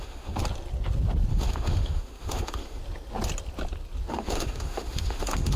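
Mountain bike rolling fast down a rough dirt trail, its frame and chain rattling with sharp knocks over rocks and roots every second or so, over a steady low rumble of wind on the microphone.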